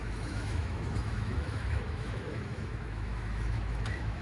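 Coal hopper wagons of a freight train rolling past at close range: a steady low rumble of steel wheels on the rails, with one sharp click near the end.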